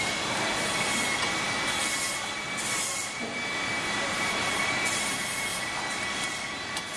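Steady drone of running machinery with a thin, constant high-pitched whine over it.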